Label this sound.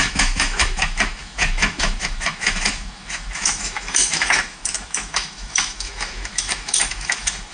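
bicycle hub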